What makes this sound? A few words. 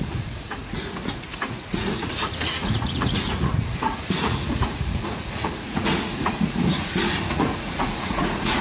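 steam locomotive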